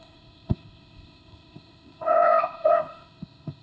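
A young beagle giving mouth on a rabbit scent trail: two short, high, steady-pitched bays about two and two and a half seconds in, the first the longer. A single small click comes just before them, about half a second in.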